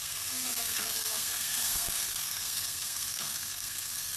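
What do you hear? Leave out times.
Beef steak sizzling steadily in a frying pan, with a few sharp clicks of metal tongs against the pan.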